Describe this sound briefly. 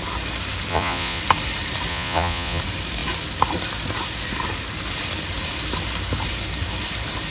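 Minced garlic sizzling in hot oil in a stainless steel pan, a steady hiss.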